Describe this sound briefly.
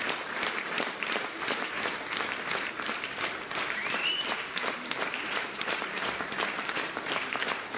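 A concert audience applauding after a brass band piece.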